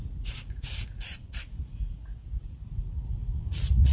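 Aerosol can of black spray paint fired in short bursts: four quick sprays in the first second and a half or so, a pause, then two more near the end.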